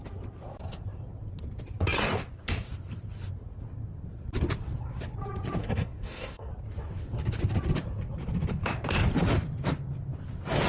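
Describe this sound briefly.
Pencil drawing lines along a steel straightedge across a pine board, scratching in short strokes, with a few sharp clicks and knocks as the metal rule and pencil are handled on the board.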